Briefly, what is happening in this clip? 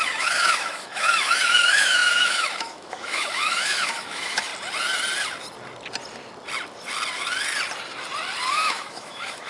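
Traxxas Summit RC truck's electric motor and geared drivetrain whining in spurts as it crawls, the pitch rising and falling with the throttle, with brief pauses between.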